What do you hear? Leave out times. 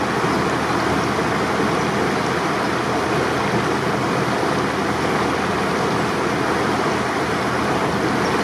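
Steady rush of water and wind heard from aboard a slowly cruising canal boat, with a faint low hum beneath.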